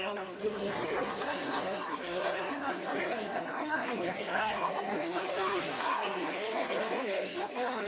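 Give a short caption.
Many guests at a dinner table talking at once: a steady, unbroken chatter of overlapping voices.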